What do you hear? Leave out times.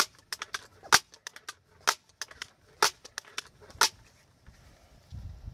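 Daisy 880 .177 multi-pump air rifle being pumped up.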